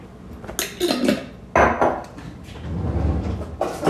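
Kitchen clatter: a few clinks, then a sharp knock about one and a half seconds in as an empty glass sauce jar is set down on a granite countertop. Near the end, utensils rattle as a spatula is picked up.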